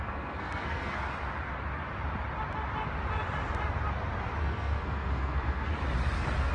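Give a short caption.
Road traffic passing on a wide city street, with a steady low rumble.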